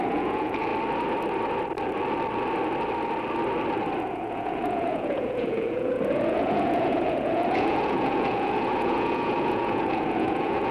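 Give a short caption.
A steady hiss with a wavering whine over it, its pitch drifting slowly up and down and dipping a few times.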